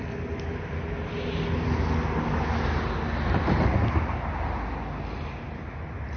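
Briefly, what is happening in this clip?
Small waves washing onto a pebble beach, with wind rumbling on the microphone.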